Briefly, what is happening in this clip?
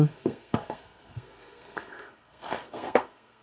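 Handling of a perfume bottle and its cap, which seems to close by a magnet: light clicks and knocks.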